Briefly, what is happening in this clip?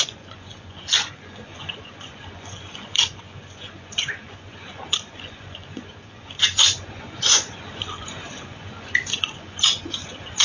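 Close-up mouth sounds of eating soft rice and stewed fish by hand.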